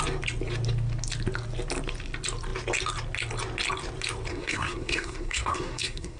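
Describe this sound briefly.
Close-miked wet chewing and mouth clicks of a person eating mutton curry and rice, with squishing as the rice and gravy are mixed by hand.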